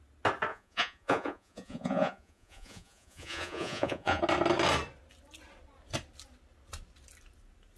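Marinated steaks being lifted out of a bowl of marinade by hand and laid on a plate: wet handling of the meat with light knocks and clinks of the dishes. The sound comes in short knocks, with the busiest and loudest stretch from about three to four and a half seconds in, then only scattered faint ticks.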